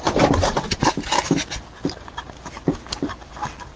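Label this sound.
foam handling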